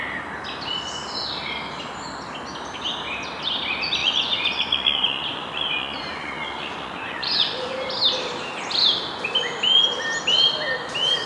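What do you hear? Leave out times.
Forest ambience in the evening.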